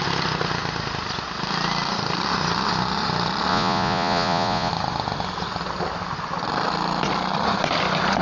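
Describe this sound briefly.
Sharp knocks and clacks of sparring.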